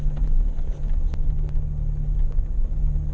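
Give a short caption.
Jeep engine running at low speed while driving over a rough dirt track, a steady low rumble with scattered clicks and knocks from the bumpy ground.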